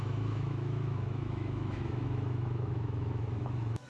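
A vehicle engine running steadily while moving along at an even speed: a low, constant drone that cuts off suddenly at the end.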